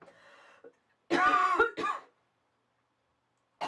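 A woman coughing and clearing her throat, set off by vinegar fumes: a loud cough about a second in, a shorter one right after it, and a brief one near the end.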